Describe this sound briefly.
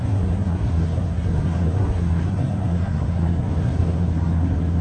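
Sportfishing boat's engines running at speed, a steady low drone with the rush of water and the wake.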